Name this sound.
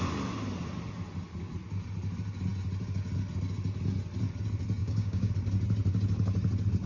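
car engine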